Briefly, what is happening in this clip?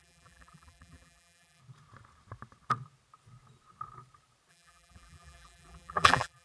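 Spinning reel whirring in uneven spurts as line is cranked in against a hooked fish, with low rumbling knocks against the kayak.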